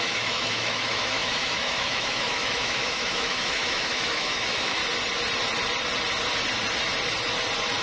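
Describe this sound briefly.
Band sawmill running steadily, its blade ripping lengthwise through a large squared block of mahogany.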